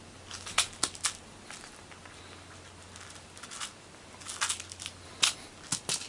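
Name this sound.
cat toy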